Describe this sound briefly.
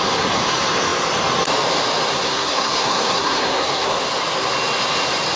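Twin-jet airliner's engines.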